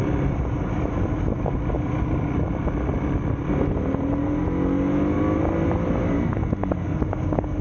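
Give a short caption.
Motorcycle engine running on the move, its note rising and falling, under a steady low rumble.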